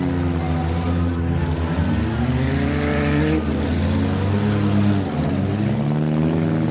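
Several demolition derby cars' engines running and revving at once, their pitches rising and falling, loud and continuous.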